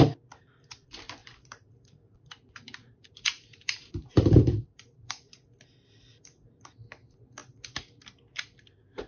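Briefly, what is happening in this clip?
Plastic Lego bricks clicking as they are snapped together and picked from a loose pile of pieces: irregular sharp clicks and light rattles.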